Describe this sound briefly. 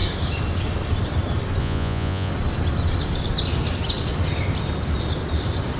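Outdoor ambience: birds chirping and calling in short repeated trills, over a steady low rumble of background noise.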